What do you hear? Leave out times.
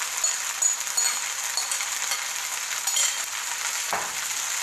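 Fried rice sizzling steadily in a frying pan over high heat while a wooden spatula stirs and tosses it, with a few dull knocks of the spatula against the pan.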